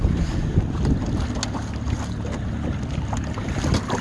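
Small boat moving across choppy lake water: a steady low rumble with water noise, and wind buffeting the microphone.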